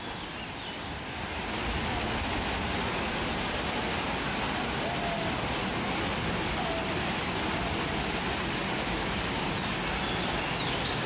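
Steady rushing of falling and flowing water from the waterfall and river below, swelling louder about one and a half seconds in, with a few faint bird chirps over it.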